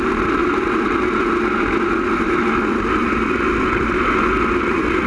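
Loud, steady rush of wind over an action camera carried at speed downhill on a kick scooter, with the scooter's wheels rumbling on the asphalt.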